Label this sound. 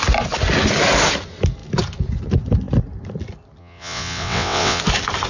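bubble wrap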